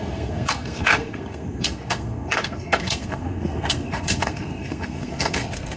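A dozen or so sharp, irregularly spaced clicks and taps on a handheld plastic tub holding scorpions on damp sawdust, the loudest about half a second in.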